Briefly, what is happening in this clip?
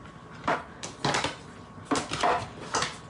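Plastic embossing plates and a 3D embossing folder being set down and stacked on the platform of a Stampin' Cut & Emboss machine: about half a dozen sharp clacks and taps.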